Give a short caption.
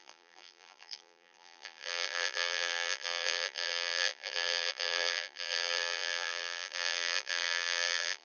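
Turning tool cutting a spinning green spalted sugar maple bowl blank on a wood lathe.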